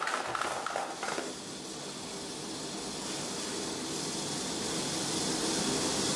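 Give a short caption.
Homemade chain-reaction machine running: a steady rolling, rattling noise of parts and marbles moving along its tracks, with a few sharp knocks.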